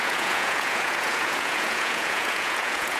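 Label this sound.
audience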